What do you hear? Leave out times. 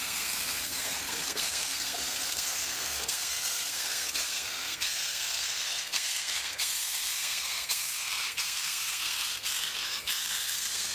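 Loud steady hiss of steam venting from a passing steam locomotive, with irregular sharp clicks from the train running over the track.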